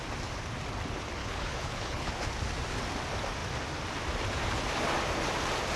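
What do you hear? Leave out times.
Outboard engines of a Yellowfin center-console boat running steadily at speed, a low hum under the rush of churned water and surf.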